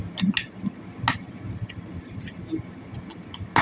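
iPhone 7 Plus display being pressed down into its frame, giving a few sharp plastic-and-metal clicks as it snaps into place. There is a quick double click about half a second in, another about a second later, and the loudest near the end.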